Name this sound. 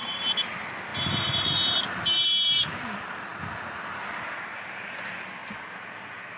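car horn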